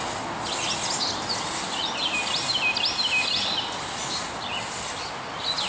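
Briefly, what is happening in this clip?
Two-man crosscut felling saw rasping back and forth through a large sycamore trunk, with songbirds chirping throughout.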